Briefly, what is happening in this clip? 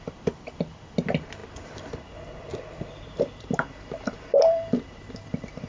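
Plastic squeeze bottle of ketchup being squeezed out into a pot: a run of short squelches and sputters.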